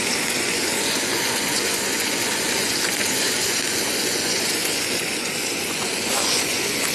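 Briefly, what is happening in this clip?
Pork belly sizzling steadily on a grill pan over a portable butane stove, with many small pops and crackles from the fat.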